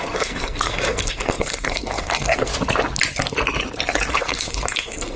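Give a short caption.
Close-miked eating sounds: steady crunching, biting and chewing of crisp honey-glazed fried chicken, with bites pulled from a wing piece.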